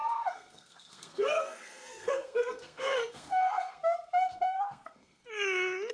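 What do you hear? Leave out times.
People laughing hard in a small room, in repeated loud bursts of giggling and belly laughter.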